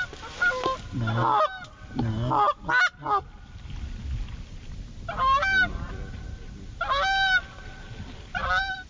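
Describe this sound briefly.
Canada goose honking.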